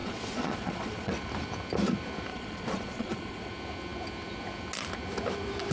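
Camcorder handling noise: irregular sharp clicks and knocks, about six of them, the loudest about four and a half seconds in. A faint short hum comes in near the end.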